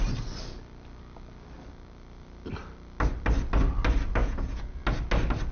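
Chalk writing on a blackboard: a quick run of sharp taps and scrapes from the chalk strokes, a pause of about two seconds, then the strokes resume for the second half.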